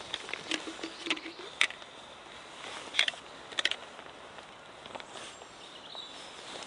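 A hand coffee grinder being opened and handled after grinding: a few sharp clicks and taps of its parts, with a quick double click about three and a half seconds in.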